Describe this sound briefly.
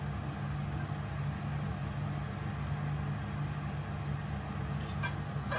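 Steady low mechanical hum.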